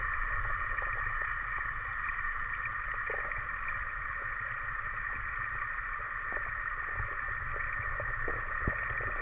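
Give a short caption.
Underwater sound picked up through a GoPro's waterproof housing in a pond: a steady hum with low, muffled rumbling that swells and fades.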